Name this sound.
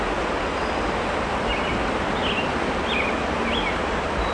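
creek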